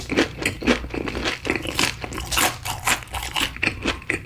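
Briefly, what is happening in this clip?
Close-miked chewing of sauced fried chicken.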